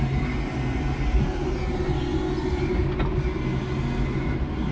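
Electric forklift running, a steady electric motor hum with low tones. A second, higher steady hum joins about one and a half seconds in.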